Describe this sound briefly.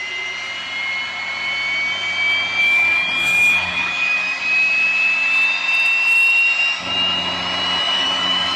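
Aérospatiale Gazelle helicopter's Turbomeca Astazou turbine starting up.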